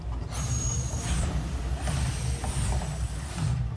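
Mirage volcano attraction erupting: a loud, deep rumble with hissing whooshes from its gas fire bursts and water plumes that come and go.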